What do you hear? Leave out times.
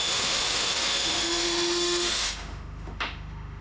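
A run of sharp knocks.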